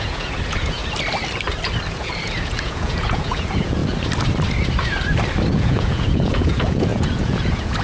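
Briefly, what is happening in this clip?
Wind and water noise aboard a sailboat under way, a steady low rush with faint voices in the background.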